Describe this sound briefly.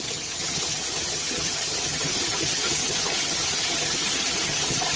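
Chicken pieces frying in olive oil in a frying pan, a steady sizzle, with a few light clicks of metal tongs against the pan as the pieces are turned over.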